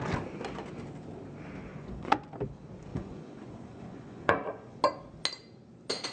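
Glass Coca-Cola bottle being handled and opened: a scattering of sharp clicks and knocks of glass and cap, several close together near the end.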